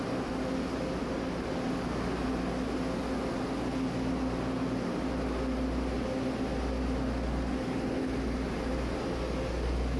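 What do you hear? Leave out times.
Taiwan Railway DR1000-series diesel railcar idling at the platform: a steady engine rumble that swells and dips, under a constant hum.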